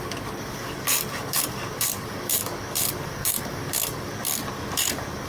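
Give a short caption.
Quarter-inch drive ratchet clicking faintly as valve cover bolts are tightened down a little at a time.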